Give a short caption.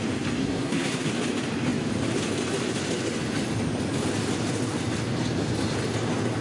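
Intermodal freight train of truck trailers and containers on flatcars rolling past, a steady rumble and clatter of steel wheels on the rails.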